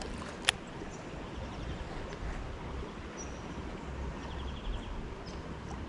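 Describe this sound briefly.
Steady rush of river water over a low rumble, with two sharp clicks.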